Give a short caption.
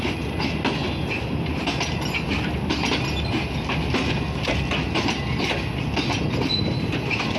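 Pakistan Railways Green Line Express passenger coaches rolling past as the train pulls out, wheels clicking over the rail joints.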